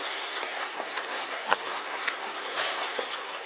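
Footsteps of walking boots crunching on a gravel path strewn with wet fallen leaves, about two steps a second, over a steady background hiss.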